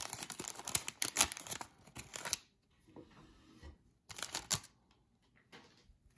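Paper wrapper of a 1983 Donruss baseball card pack crinkling and tearing as it is peeled open. It stops about two and a half seconds in, giving way to faint rustles as the cards are slid out, with one more short crinkle about four and a half seconds in.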